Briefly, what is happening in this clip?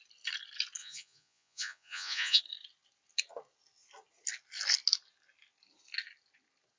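Boiled flaxseed squeezed by hand inside a cloth strainer, with its thick gel pressed out into a bowl: irregular short wet squelches and fabric rustles with brief pauses between squeezes.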